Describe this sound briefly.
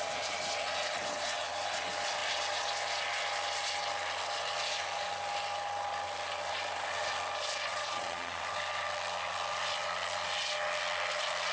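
Guimbal Cabri G2 helicopter, its four-cylinder Lycoming piston engine and rotors running as it flies in and hovers to land.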